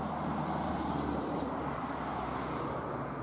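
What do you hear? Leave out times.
Road traffic passing: a Hino 500 tanker truck's diesel engine grows louder as it approaches.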